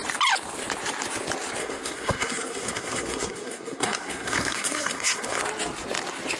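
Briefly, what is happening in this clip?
Footsteps and rustling through dry grass and brush while climbing a steep slope.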